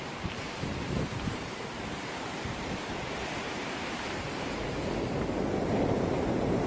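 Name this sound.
wind and surf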